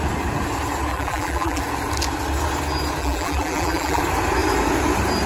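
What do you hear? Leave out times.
Toronto transit city buses running and moving on a wet road, with street traffic.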